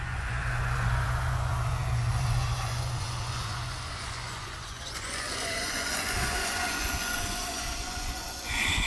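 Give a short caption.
Kyosho Blizzard RC snowcat's electric motor and gearbox whining, the pitch gliding up and down and the sound swelling and fading in waves as it drives back and forth over the snow.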